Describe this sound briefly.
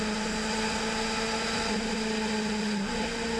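Kawasaki Ninja ZX-6R's inline-four engine running under way, a steady high engine note over wind and road noise.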